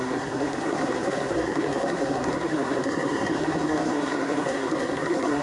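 Domestic electric sewing machine running at a steady speed, stitching a long straight seam through denim.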